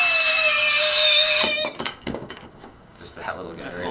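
Cordless drill-driver running at a steady high speed as it takes the bottom part off a juggling torch, then stopping with a short falling whine a little under two seconds in. A few light clicks follow.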